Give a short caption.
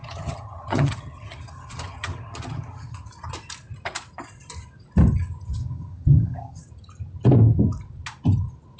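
Footsteps and thumps on an outrigger boat's deck as sacks are loaded aboard, with scattered small knocks and clicks and a low rumble underneath.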